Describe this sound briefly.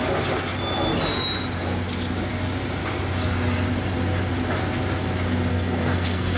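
Hitachi 670 LCH excavator's diesel engine running steadily at working revs.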